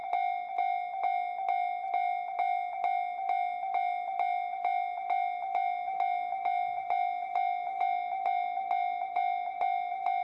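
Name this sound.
crossing alarm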